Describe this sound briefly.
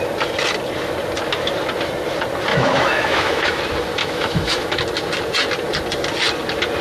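Scattered, irregular light clicks and knocks of objects being handled and moved, faint, over a low steady hum.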